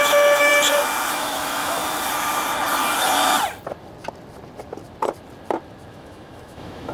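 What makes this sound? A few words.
router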